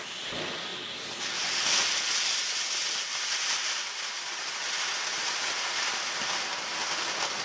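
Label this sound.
firework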